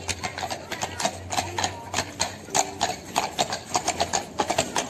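Hooves of a pair of carriage horses clip-clopping on paving stones as they pull a carriage past, several sharp strikes a second.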